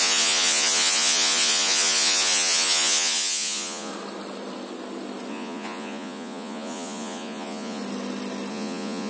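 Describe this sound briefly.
Steam washer's spray gun blasting steam.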